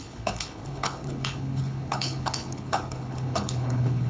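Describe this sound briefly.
Crow pecking in a stainless steel food bowl: irregular sharp taps and clicks of its beak against the metal and the seeds.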